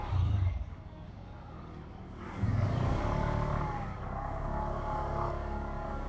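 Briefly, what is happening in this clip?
Motorcycle engine running as it rides slowly through the street, its pitch rising and falling several times as it speeds up and eases off. Low wind rumble on the helmet-mounted camera's microphone swells now and then.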